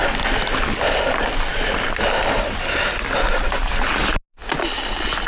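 Ibis Ripmo full-suspension mountain bike rolling over a rocky trail: tyres crunching on loose rock with frequent sharp clicks and knocks from the bike. The sound cuts out briefly about two-thirds of the way through.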